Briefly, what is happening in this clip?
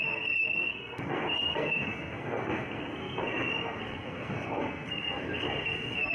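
Passenger train pulling out at low speed, heard from the open coach door: steel wheels squeal against the rails in short, high, repeated squeals over a steady rattle. Sharp clanks and knocks from the coaches and the wheels running over rail joints and points come through the squealing.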